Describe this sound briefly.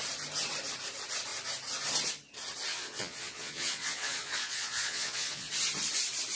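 Hand-sanding a wooden door frame with sandpaper in rapid back-and-forth strokes.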